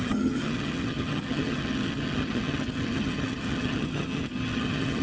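Honda CBR250R's single-cylinder engine running at a steady cruise, a constant drone under loud wind rushing over the microphone.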